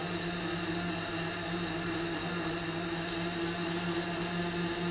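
Robotic MIG welding arc burning steadily: an even hiss with a low hum underneath.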